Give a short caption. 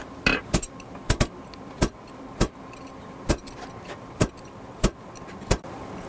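Hammer tapping a hand-made coil-spring-steel cold chisel, cutting leaf-vein lines into a cold steel handle on the anvil.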